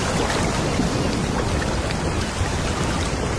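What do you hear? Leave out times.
Small waves lapping and washing over a pebble beach, a steady surf wash.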